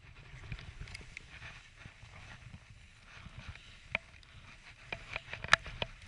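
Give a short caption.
Skis scraping and carving through snow in uneven surges as the skier turns, with many sharp clicks and knocks throughout.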